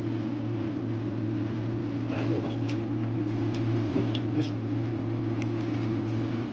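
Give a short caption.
Steady low hum of a running room appliance.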